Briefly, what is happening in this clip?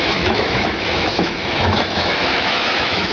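Steady, dense noise of packing machinery running, with faint irregular clicks and clatter throughout.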